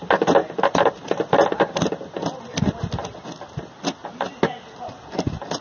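A butter knife scraping and cutting at a small bluegill on a board: a run of quick, irregular scrapes and clicks.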